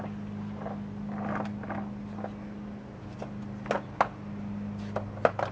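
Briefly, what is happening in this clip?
A small skateboard knocking and clattering on paving stones as it is pushed, tipped and set down: a few separate sharp knocks.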